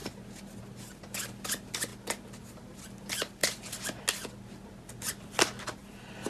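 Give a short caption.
A deck of playing cards being shuffled by hand: quick, soft card clicks and flicks in irregular runs with short pauses, over a faint steady hum.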